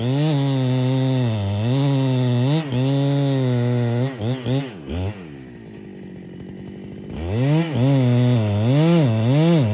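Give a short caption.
Two-stroke chainsaw with a long bar cutting through a thick tree trunk at full throttle.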